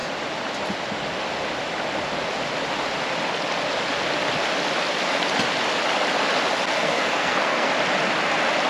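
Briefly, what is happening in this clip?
Running stream: a steady noise of flowing water that grows gradually louder.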